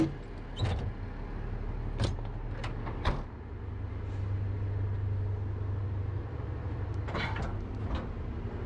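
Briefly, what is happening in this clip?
Tow truck's engine idling steadily while the wheel-lift gear is handled.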